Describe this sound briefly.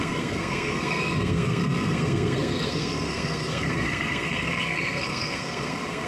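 Animal calls: short arching chirps and several pulsed trills over a low rumble.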